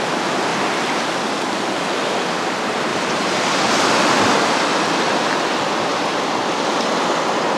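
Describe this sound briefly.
Black Sea surf breaking in the shallows and washing up a flat sandy beach.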